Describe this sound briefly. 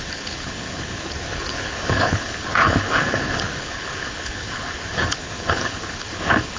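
Scattered faint knocks, taps and scrapes of ice-climbing gear against a frozen waterfall, about half a dozen sharper ones among them.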